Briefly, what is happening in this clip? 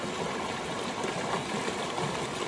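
Fast, shallow mountain stream rushing and splashing over rocks, a steady, even wash of water noise.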